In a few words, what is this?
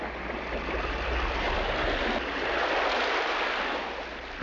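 river water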